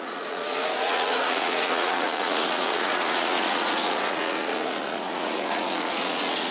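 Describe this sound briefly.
A pack of NASCAR K&N Pro Series stock cars' V8 engines racing around a short oval, their pitch rising and falling as cars accelerate off the turns and sweep past.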